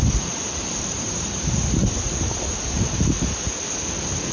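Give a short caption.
Steady high-pitched chirring of insects, with irregular low gusts of wind buffeting the microphone.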